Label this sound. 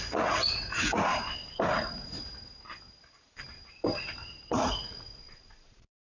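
chopping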